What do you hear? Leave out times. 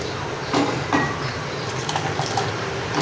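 Steel ladle clinking against a steel pot as boiling milky tea is scooped up and poured back in a thin stream, with the splash of the pour; scattered sharp clinks over a steady background.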